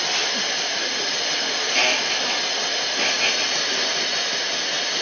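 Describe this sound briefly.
Standing LNER A3 Pacific steam locomotive No. 60103 Flying Scotsman hissing steadily as steam escapes while it waits under steam, with a few short, slightly louder sounds over the hiss.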